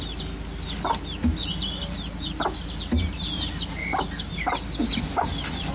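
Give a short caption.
Gauloise hen clucking softly in short, scattered calls, with chicks peeping early on.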